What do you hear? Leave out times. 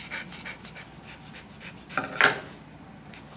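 Small dog panting, with scattered light clicks from the groomer's scissors and brush working its tail.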